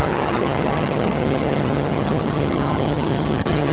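Wooden roller coaster train running along its wooden track, a steady noisy rumble. About three-quarters of the way through the sound breaks off for an instant and comes back louder.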